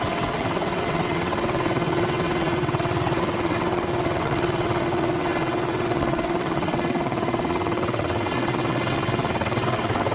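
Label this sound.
helicopter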